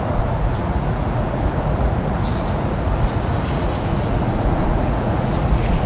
Soundscapes > Nature
Northern Shore of Little Lagoon, Gulf Shores, Alabama 5:45AM. Waves, wind, frogs, crickets, distant traffic